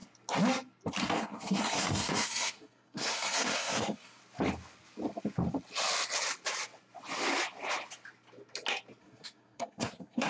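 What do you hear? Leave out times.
Plastic shrink-wrap being torn and crinkled off a cardboard box in a run of irregular crackling bursts.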